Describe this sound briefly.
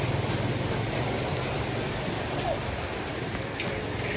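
A small engine running steadily with an even, low drone.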